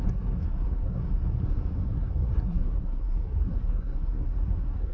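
A vehicle driving on a gravel road, heard from inside the cab: a steady low rumble of engine and tyres.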